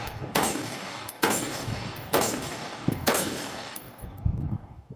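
Four loud gunshots about a second apart, each ringing out after it, the echo fading away near the end.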